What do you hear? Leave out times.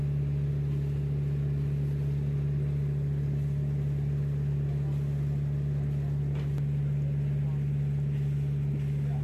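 Tour boat's engine running at a steady cruise, a loud, even drone heard from on board.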